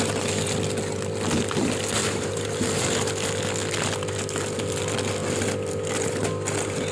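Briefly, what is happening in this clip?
Crumpled foil crinkling and crackling as hands pull it apart.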